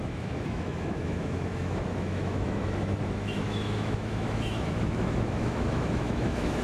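Scooter engine running with wind rushing over the microphone while riding on the road: a steady low hum under a broad rush of noise, growing slightly louder toward the end.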